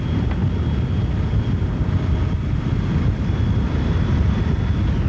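Steady low rumble of wind and road noise from a racing bicycle moving at speed, heard on a microphone riding close to the cyclist. A faint thin high tone runs through it and drops slightly in pitch about four and a half seconds in.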